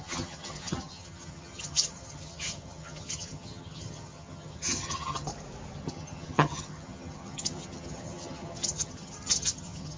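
Garlic cloves being peeled by hand: the papery skins crackle in short, irregular bursts, with a few light knocks as cloves are set down on a wooden chopping board.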